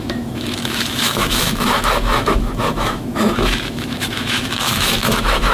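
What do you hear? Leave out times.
Kitchen knife slicing through a bunch of garlic chives on a wooden cutting board.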